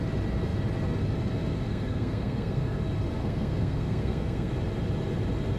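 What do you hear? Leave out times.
Helicopter engine and rotor noise heard inside the cabin in flight: a steady, loud rumble with a few faint, steady whining tones above it.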